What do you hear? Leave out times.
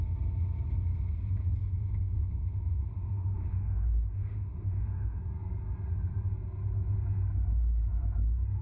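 Loud in-cabin engine and road noise of a BMW 330i (E46) at speed on track, its 3.0-litre straight-six under a heavy low rumble.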